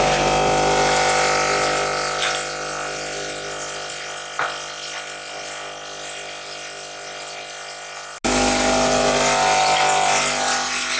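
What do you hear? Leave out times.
Cornflour-coated chicken pieces frying in hot oil in a pan, a steady sizzle.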